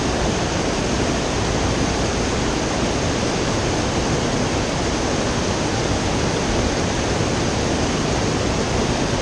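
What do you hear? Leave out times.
Shallow creek rapids rushing over rocks: a steady wash of whitewater noise.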